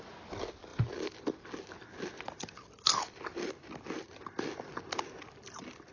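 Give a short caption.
A person chewing Takis Blue Heat rolled tortilla chips close to the microphone: a run of irregular crunches.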